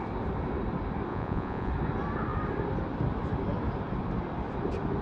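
Steady low rumble of wind and distant city noise, with no distinct events.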